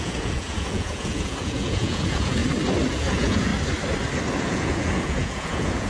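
Heavy rain hissing steadily over a continuous low rumble of distant thunder.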